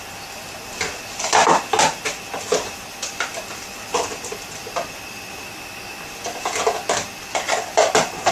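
Marker scribbling on a whiteboard: quick back-and-forth colouring strokes, each a short rubbing squeak, coming in bunches with the busiest about one and a half seconds in and again near the end.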